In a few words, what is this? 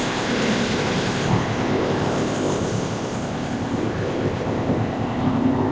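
jet airliner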